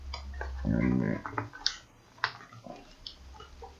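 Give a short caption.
Hands working at a laptop's plastic underside and battery latch: scattered light plastic clicks and knocks.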